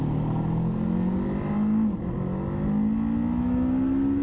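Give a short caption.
Kawasaki Z650's parallel-twin engine at riding speed, its note repeatedly falling as the bike slows for bends and rising again under acceleration, with brief pitch breaks at gear changes. Steady wind rush over the bike-mounted microphone runs underneath.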